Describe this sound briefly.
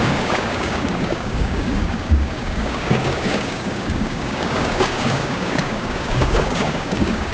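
Small sea waves washing and lapping against rocks at the water's edge.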